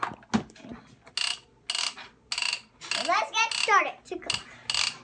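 Plastic parts of a toy kitchen clicking and rattling as a child handles them, in about half a dozen short bursts. A young child's voice is heard briefly in the middle.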